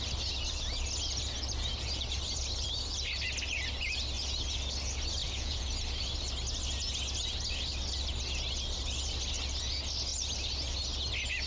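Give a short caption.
A flock of American goldfinches twittering and chirping non-stop, many birds calling over one another in a dense high chatter. A steady low rumble runs underneath.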